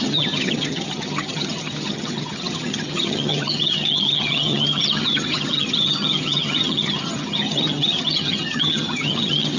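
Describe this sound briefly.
Many short, high bird chirps over a steady trickle of water.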